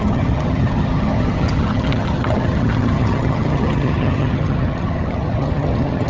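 Scania articulated city bus driving past, its engine running with a steady low hum over road rumble; the hum fades about four seconds in.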